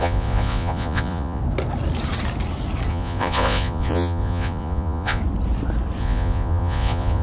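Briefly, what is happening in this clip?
Plastic toy shovels scraping and scooping dirt, with a few sharp plastic knocks.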